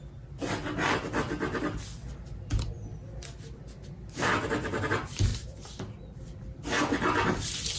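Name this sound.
pencil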